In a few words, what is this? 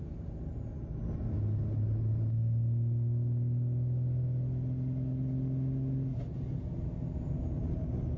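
diesel truck engine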